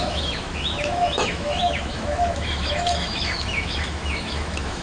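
Small birds chirping repeatedly in short, arched chirps, with a few lower short notes among them. A single sharp click about one and a half seconds in.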